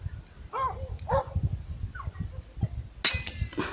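A few short, high, downward-gliding animal calls, then about three seconds in a single sharp crack of a PCP air rifle shot.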